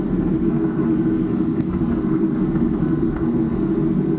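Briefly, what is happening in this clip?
Boeing 737-700's CFM56 turbofan engines heard from inside the cabin over the wing: a steady, even drone as the airliner rolls along the runway before take-off.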